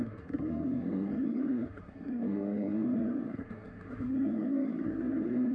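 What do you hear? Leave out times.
Motorcycle engine under way, climbing in pitch as it is revved and dropping off briefly about half a dozen times as the throttle is shut for gear changes.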